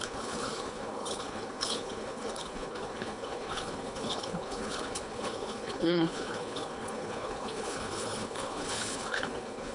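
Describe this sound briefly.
Close-up chewing and crunching of fried battered onion rings, with small crackles and clicks of biting throughout.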